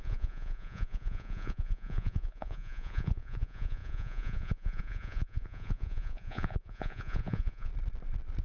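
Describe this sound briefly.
Canyon Torque FRX downhill mountain bike ridden fast over a dirt trail: a steady low rumble of tyres and rushing air, broken by frequent knocks and rattles as the bike hits bumps and roots.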